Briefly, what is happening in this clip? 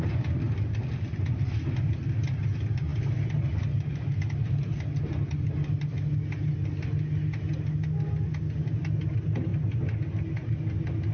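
Steady low drone inside the cab of a VL10 electric locomotive, its machinery running continuously with a fainter steady tone above the hum.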